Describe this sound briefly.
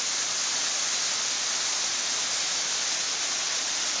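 Man-made waterfall pouring over rocks into a shallow pool: a steady, loud rush of falling water.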